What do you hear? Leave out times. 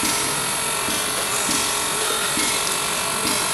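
Radio-controlled excavator's electric drive running, a steady layered whine over the background chatter of a busy hall.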